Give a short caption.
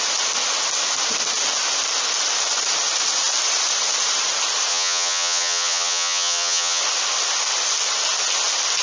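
Steady rain hissing, with a thunderclap from a lightning strike about a kilometre away.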